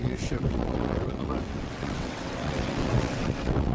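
Strong wind buffeting the microphone: a loud, continuous low rumble with wind gusts, over water washing against the quay.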